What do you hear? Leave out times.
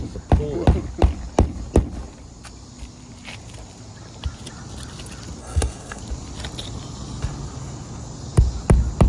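Claw hammer driving roofing nails into an asphalt shingle, struck from under a lifted shingle tab.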